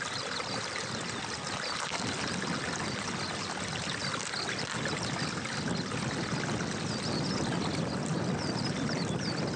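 Steady rushing outdoor background noise, with faint high chirping bird calls mostly in the second half and two brief clicks, about 2 and 5 seconds in.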